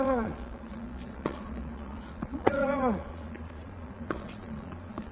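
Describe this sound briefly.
Tennis rally.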